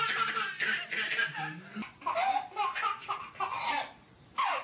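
A baby laughing in repeated short bursts, with high squeals that fall in pitch.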